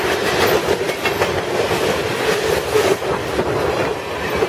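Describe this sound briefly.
Freight cars of a long train rolling past close by: a steady rumble of steel wheels on rail, broken by repeated clicks and clacks as the wheels cross rail joints.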